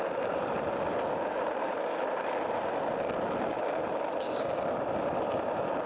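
Skateboard wheels rolling fast over asphalt, a loud, steady rolling noise as the board is towed along by dogs.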